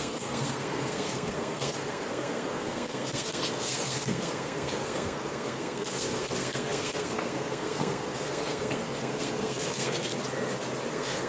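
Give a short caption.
Foam puzzle-mat tiles scraping, rubbing and squeaking against each other and the cloth underneath as hands slide and press them into place. The scratchy sounds come short and irregular over a faint steady hum.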